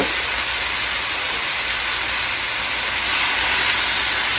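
Vegetables and diced chicken sizzling in a hot skillet over medium-high heat: a steady hiss that gets a little louder about three seconds in, while a wooden spoon stirs them.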